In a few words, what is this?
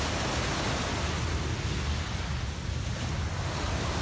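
surf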